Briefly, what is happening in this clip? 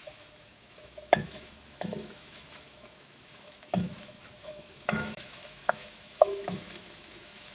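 A utensil stirring food in an enameled cast iron pot, with several irregular knocks and scrapes against the pot over a faint sizzle.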